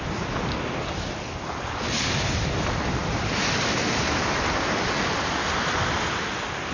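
Small ocean surf breaking and washing up a sandy beach, swelling about two seconds in and again around four seconds, with wind on the microphone.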